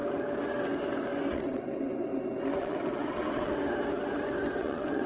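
Henglong 1/16 RC M1A2 Abrams tank driving: its electric drive motors and steel-gear gearboxes whine steadily. The higher part of the sound drops away briefly about one and a half seconds in.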